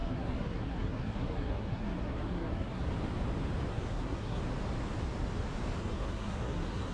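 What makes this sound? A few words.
river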